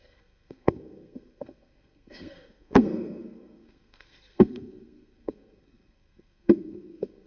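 Microphone knocked and handled while it is cutting out: a string of sharp knocks, four of them loud, each followed by a short low ring that dies away.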